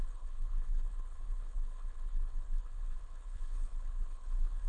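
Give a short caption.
Low, fluctuating rumble with a faint steady hiss: the Falcon 9 first stage's Merlin engines firing during ascent.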